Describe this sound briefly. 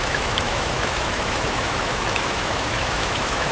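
Steady rain falling, with scattered droplet ticks: a rain soundscape.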